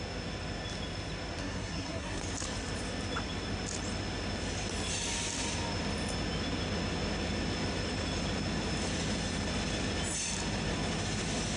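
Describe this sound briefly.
Heritage diesel locomotives, led by Victorian Railways C class C501 with T357 and P22, approaching with their engines running and the sound growing steadily louder, along with wheel and rail noise from the train.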